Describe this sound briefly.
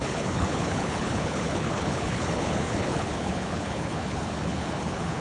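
Small waterfall and cascading creek rushing over rock ledges: a steady, even wash of water.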